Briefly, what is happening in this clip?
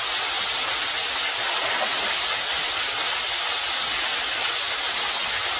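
Water pouring down a pool waterslide and splashing into the pool: a steady rushing hiss.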